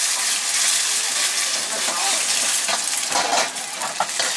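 Oil sizzling in a hot wok over a gas burner, with a metal ladle stirring and scraping in the pan. About three and a half seconds in, the ladle clanks loudly against the wok, followed by a few lighter taps.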